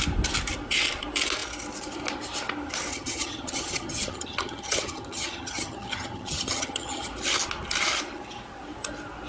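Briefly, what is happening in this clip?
Scissors snipping and scraping through a sheet of paper in a continuous spiral cut: many short, irregular snips, with the paper rustling as it is turned.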